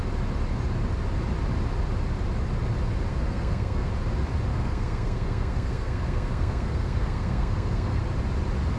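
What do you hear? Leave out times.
Piston engine and propeller of a single-engine light aircraft running steadily, heard inside the cockpit as a loud, even drone with airflow noise.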